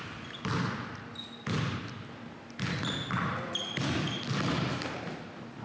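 Basketball dribbled on a hardwood gym floor, about one bounce a second, each bounce echoing in the hall, with several short sneaker squeaks as the player drives to the basket.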